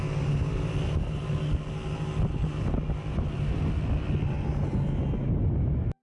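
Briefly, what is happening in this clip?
Motorcycle engine running.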